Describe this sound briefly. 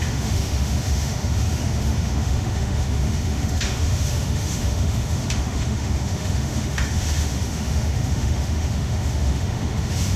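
Avocado oil sizzling as sea scallops sear in hot pans. A few sharp clicks of metal tongs on the cast iron pan as the scallops are lifted out, over a steady low hum.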